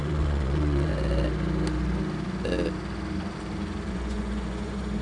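Electric desk fan running with a steady low hum, a few short pitched sounds over it.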